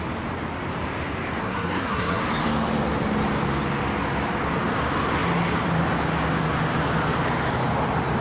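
Road traffic: a steady rush of passing cars and their engines, growing a little louder about one and a half seconds in.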